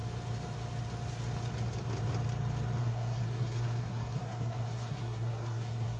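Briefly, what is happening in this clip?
Steady low drone of a moving vehicle's engine, heard from inside, driving along a rain-wet road.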